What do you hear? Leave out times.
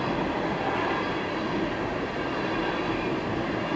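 A freight train of empty ethanol tank cars rolling steadily past a grade crossing, its wheels running on the rails in an even, unbroken rumble.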